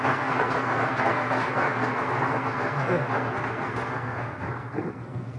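Audience applauding, the clapping thinning out and dying away over the last second or two.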